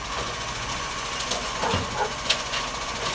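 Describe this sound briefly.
Side-loading garbage truck running close by.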